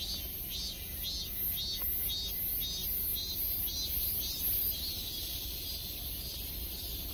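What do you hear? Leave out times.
Outdoor background: a steady low rumble throughout.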